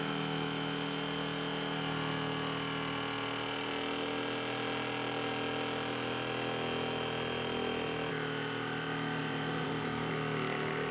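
Bosch corded electric jigsaw running continuously, its blade sawing a curved cut through a thick wooden board.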